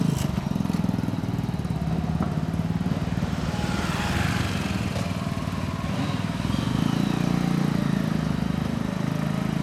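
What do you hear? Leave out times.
A group of motorcycles, among them a Kawasaki Ninja ZZR1400, running and being revved as they pull away one after another.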